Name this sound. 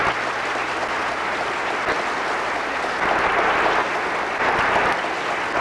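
applause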